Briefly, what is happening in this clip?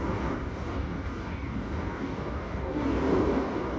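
Keikyu 1000 series electric train running, heard from inside the passenger car: a steady low rumble of wheels on rails, with a few brief louder knocks along the way.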